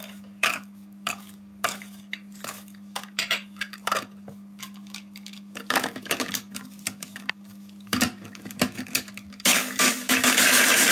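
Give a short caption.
Plastic food processor handled with clicks and knocks of its bowl and lid.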